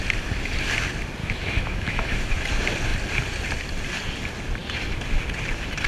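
Skis sliding and scraping over packed, chopped-up piste snow: an uneven hiss that swells in short scrapes several times a second as the edges bite. A low wind rumble on the microphone runs underneath.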